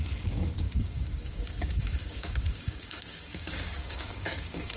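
Caul-fat-wrapped lamb kebabs grilling over charcoal: scattered pops and crackles as the fat drips onto the coals, over a low rumble.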